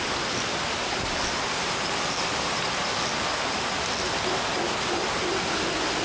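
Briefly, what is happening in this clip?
Steady rush of a small rocky forest stream flowing.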